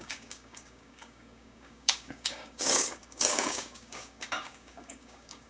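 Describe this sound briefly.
Someone eating with chopsticks.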